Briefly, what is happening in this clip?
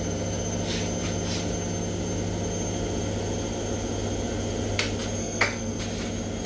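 Washing machine with its drum spinning.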